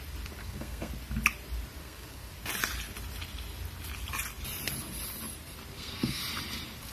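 A person biting into and chewing a slice of pizza, with faint, irregular short clicks and mouth noises.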